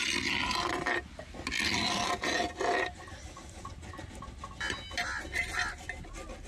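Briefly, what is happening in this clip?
Steel ladle scraping and clinking against a brass bowl and clay pot as thick saag is spooned out, with a brief metallic ring.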